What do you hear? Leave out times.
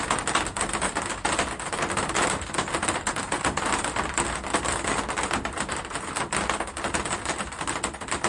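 Steady heavy rain: an unbroken stream of individual drops striking a hard surface, heard as dense, rapid tapping over an even hiss.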